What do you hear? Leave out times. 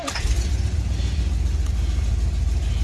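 1986 Chevrolet G30 motorhome engine on a cold start: keys jangle and click at the ignition.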